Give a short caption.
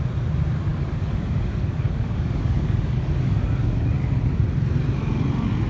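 Steady low vehicle rumble.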